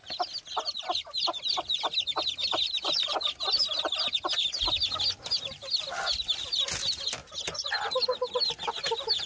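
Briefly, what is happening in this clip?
Chickens clucking over a constant chorus of high, rapid peeping from chicks.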